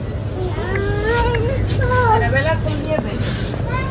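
A high-pitched voice-like sound, wavering up and down in pitch for about two seconds, over a steady low hum.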